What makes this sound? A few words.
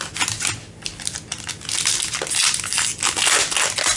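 foil wrapper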